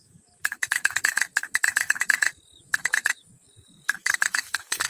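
Toy pop-pop (otok-otok) steam boat ticking, its boiler diaphragm clicking about ten times a second in three runs separated by short pauses.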